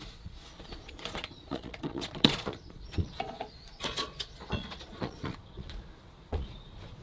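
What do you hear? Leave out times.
Scattered light clicks and knocks of handling.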